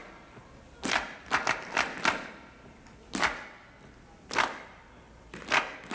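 A series of about a dozen sharp, short percussive hits like claps or knocks, irregularly spaced, some single and some in quick runs of two to four.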